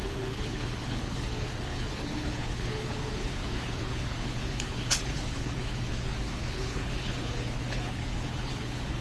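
A steady low rumble with a faint haze of noise, broken once by a single sharp click about four and a half seconds in.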